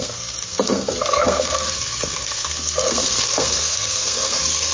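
Diced onion, celery and tomato sizzling steadily as they drop into hot oil in a pot, the start of a sofrito. A handful of short scrapes and knocks sound as a knife pushes the vegetables off a wooden cutting board.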